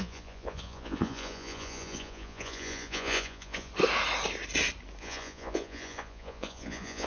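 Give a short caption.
Close-miked chewing and biting of a fried chicken burger, full of irregular clicks of mouth and food sounds.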